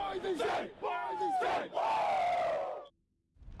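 Football players huddled together shouting a pump-up chant, a few loud shouted phrases, the last one long and falling in pitch, cut off suddenly about three seconds in.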